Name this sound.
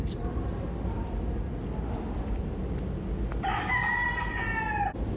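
rooster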